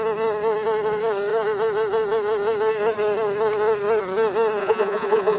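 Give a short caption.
A housefly buzzing in flight: one continuous, steady buzz whose pitch wavers slightly.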